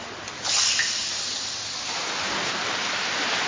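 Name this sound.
water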